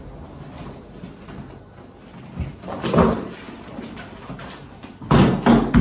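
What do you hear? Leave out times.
A heavy suitcase, about 20 kg, knocking against the steps as it is hauled up a flight of stairs.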